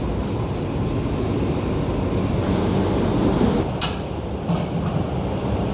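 Sharp click of a gas burner's knob igniter about four seconds in, with a softer click shortly after, over steady rumbling background noise.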